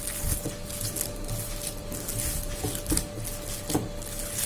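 A hand kneading and squishing raw minced chicken mixed with spices and ground dal in a glass bowl: soft, wet, irregular squelching with a few faint taps.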